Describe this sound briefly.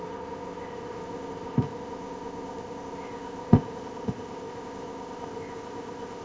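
Steady electrical hum from the recording setup, made up of several constant tones.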